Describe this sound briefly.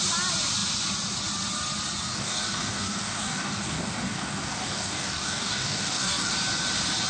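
Red MD 902 Explorer air-ambulance helicopter running on the ground with its main rotor turning: a steady turbine whine and rush.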